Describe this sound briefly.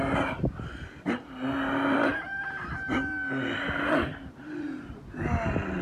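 A man's voice imitating a heavy truck's diesel engine. The pitch holds, climbs and breaks off several times, like a truck revving and shifting through its gears.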